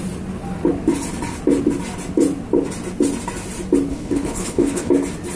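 Marker pen writing on chart paper: short squeaking strokes, about two or three a second, as each letter is drawn.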